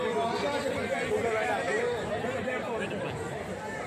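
A crowd of people talking over one another, many overlapping voices chattering at once with no single clear speaker.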